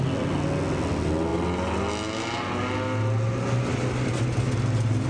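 A car engine heard from inside the cabin, pulling slowly in low gear. Its pitch drops about two seconds in, then runs at a steady low note.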